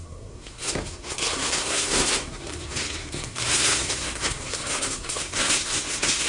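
Clear plastic wrapping crinkling and rustling in irregular bursts as it is handled, starting about half a second in.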